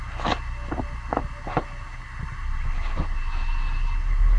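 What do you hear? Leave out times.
Pomsky puppy scuffling and biting at a plush dog bed.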